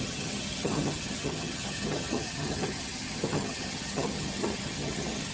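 A steady hiss with a few faint knocks.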